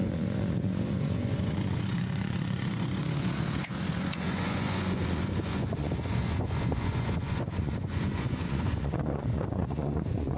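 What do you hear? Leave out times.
Motorcycle engine running steadily while riding, heard from on the bike, with wind rushing over the microphone.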